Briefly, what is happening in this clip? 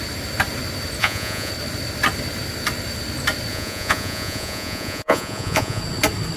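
Rhythmic hammering.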